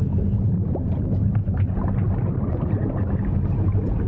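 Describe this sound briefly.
Underwater recording: a steady low rumble of water noise, with scattered clicks and a few short high chirps from dolphins.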